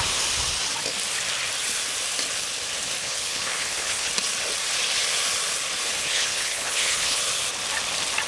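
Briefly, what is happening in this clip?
Steady sizzle of vegetables and spices frying in oil in an iron kadai, with stirring.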